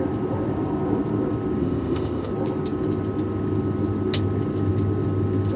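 Microwave oven running while it heats food: a steady hum with a few light clicks, one sharper about two-thirds of the way through.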